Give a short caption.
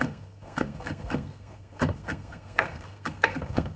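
Kitchen knife slicing a red chilli on a wooden chopping board.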